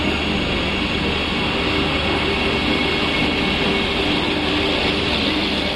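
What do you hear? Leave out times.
Vande Bharat Express electric train set standing at the platform, its onboard equipment running with a steady hum and a high whine.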